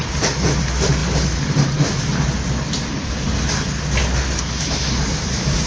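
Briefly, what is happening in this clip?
A train running, heard from inside the passenger carriage: a steady low rumble with irregular clicks and knocks from the wheels on the track.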